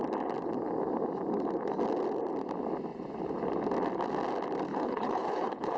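Ice boat runners grinding over rough ice: a loud, steady rushing scrape with many small clicks and crackles through it.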